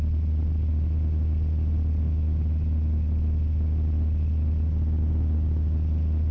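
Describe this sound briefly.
Cessna 172's engine and propeller droning steadily inside the cabin in cruise flight.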